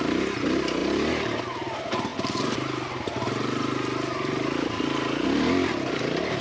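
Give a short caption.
Kawasaki KLX dirt bike's single-cylinder four-stroke engine revving up and falling back over and over as the throttle is worked on a rough trail, with clattering from the bike.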